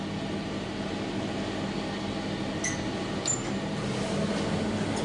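Steady mechanical hum inside a traction elevator car, with two short metallic clicks about three seconds in.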